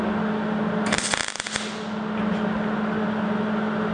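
MIG welding arc crackling and spitting against a steel drum in a short run of about a second, shortly after the start, over a steady low electrical hum.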